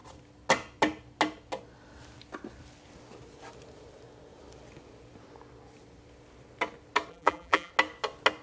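Tapping knocks made at a Steelman ChassisEar wireless transmitter clipped to a car's licence plate, picked up and played back through the ChassisEar receiver's speaker. There are four sharp taps about half a second in, then a quick run of taps, about four a second, near the end, over a faint steady hum.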